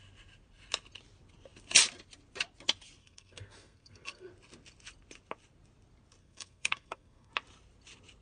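A flat metal opening tool scraping and clicking along the edge of a Samsung Galaxy A20's plastic back cover as it is slowly pried away from its heat-softened adhesive. Scattered clicks and short scrapes, the loudest about one and a half seconds in.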